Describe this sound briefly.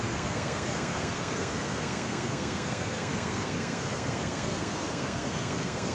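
River water rushing over rocks, a steady, even hiss.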